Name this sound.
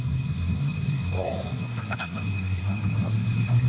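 chickens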